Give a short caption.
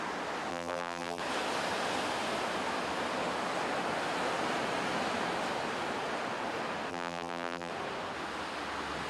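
Ocean surf washing steadily onto a sandy beach, with some wind on the microphone.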